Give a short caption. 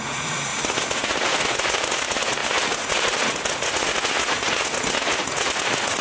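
Phantom Brew Ha Ha firework fountain spraying with a steady hiss.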